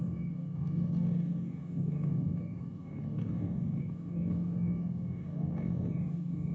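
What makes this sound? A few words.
film score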